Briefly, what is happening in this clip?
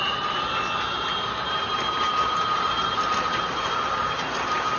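O gauge model train running on three-rail track: a steady rolling rumble of wheels with a thin high squeal that comes and goes.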